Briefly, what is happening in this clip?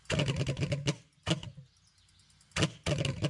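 Small propane-fuelled pulse jet engine being started: it sputters and pops in three ragged fits.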